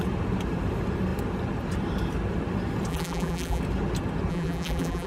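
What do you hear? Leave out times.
A person chewing a mouthful of cheeseburger, with scattered small clicks and crinkles, over a steady low hum inside a car.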